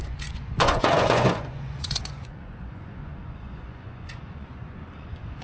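Light metallic clicks and taps as a motorcycle's oil drain plug is worked loose by hand over a disposable aluminum pan, with a short rush of noise about half a second in.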